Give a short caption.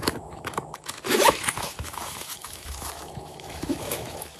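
Hands handling a holographic vinyl shooting-star pouch: crinkling, rubbing and light taps of the stiff plastic.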